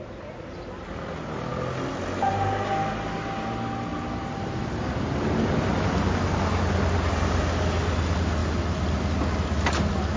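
A car comes up close along a narrow street, growing louder, then its engine idles with a steady low hum. There is a sharp click near the end.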